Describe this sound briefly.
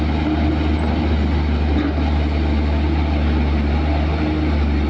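Kobelco SK200 hydraulic excavator's diesel engine running under load while it digs and loads soil, the engine note shifting up and down with the work.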